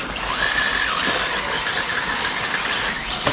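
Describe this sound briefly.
Small electric motors of 1/10-scale radio-controlled rally cars whining, the pitch rising and falling as the cars speed up and slow down around the track.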